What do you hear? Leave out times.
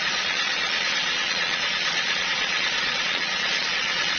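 Homemade band sawmill running steadily, its motor and band blade making a continuous noise.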